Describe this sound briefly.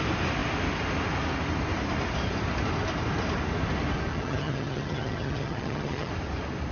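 SBB Ae 6/6 electric locomotive running past on the rails.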